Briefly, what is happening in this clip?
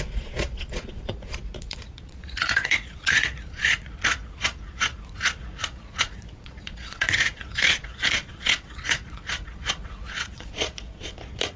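Chunks of chalky material being bitten and chewed close to the microphone.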